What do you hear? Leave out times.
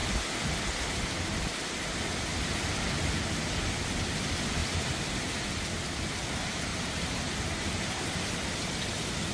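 Heavy thunderstorm rain pouring down steadily.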